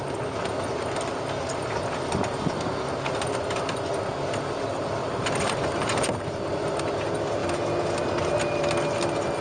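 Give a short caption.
1993 Club Car DS golf cart driving along a paved path: a steady running hum whose tones drift gently up and down with speed, with the cart's body and frame rattling and giving a few sharp knocks over bumps.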